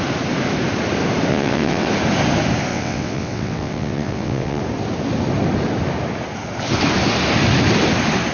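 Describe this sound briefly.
Ocean surf.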